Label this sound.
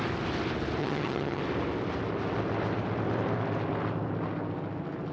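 model airplane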